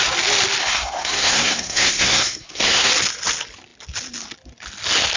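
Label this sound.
plastic sack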